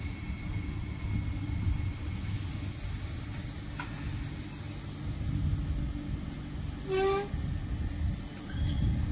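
Double-deck TER electric train running slowly and braking to a stop: a steady low rumble, with high-pitched brake squeal from about two and a half seconds in and again near the end. A brief tonal toot sounds about six and a half seconds in.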